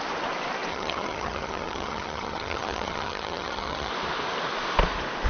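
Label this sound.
river water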